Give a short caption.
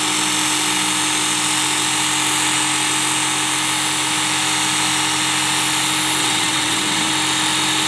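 Work Sharp electric belt knife sharpener running with a high whine and a steady low pulsing, a kitchen knife blade held in its sharpening guide against the abrasive belt.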